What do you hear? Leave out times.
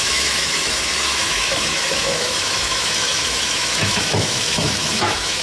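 Browned onions with a little water added sizzling and steaming in hot oil in a lidded pot: a loud, steady hiss.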